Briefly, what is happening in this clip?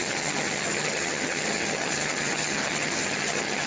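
Shallow mountain stream running over rocks: a steady rush of water.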